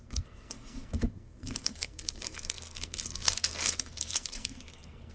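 Wrapper of a 2022 Bowman baseball card pack being torn open and crinkled: a dense crackling run starting about one and a half seconds in and lasting two to three seconds, after a few light clicks of cards being handled.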